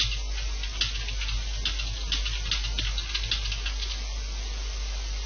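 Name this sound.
clicks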